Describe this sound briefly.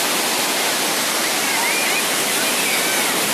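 Ocean surf breaking on a sandy beach: a steady rushing wash of waves.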